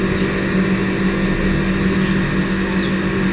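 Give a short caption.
Steady low hum at an even level, with a few faint, short high chirps scattered through it.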